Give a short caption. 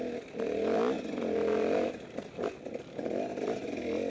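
Enduro motorcycle engine climbing a rough trail, revving up and down as the throttle opens and closes, with knocks and rattles from the bike over the rocky ground.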